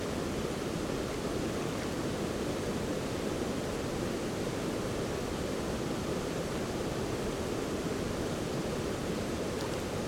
Kerkerbachtal, Hofen, Runkel, Deutschland - sewage plant, small waterfall
small waterfall of the Kerkerbach stream (ca. 3m altitude) near a waste water plant
(Sony PCM D50, Primo EM272)